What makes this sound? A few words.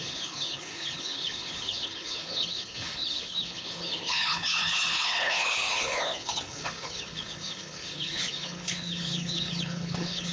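chicken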